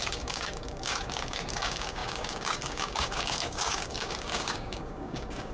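Foil wrapper of a 2020 Bowman Draft baseball card pack being torn open and crinkled by hand: a quick run of crackles that stops about four and a half seconds in.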